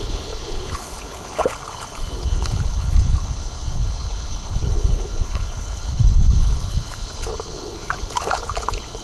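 Shallow muddy water sloshing as a round woven sieve is pushed and swirled through it by hand, in low swells about three and six seconds in. A steady high hum runs underneath.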